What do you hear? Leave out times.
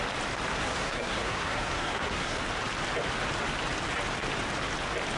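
Steady rain, an even hiss with many scattered drop taps.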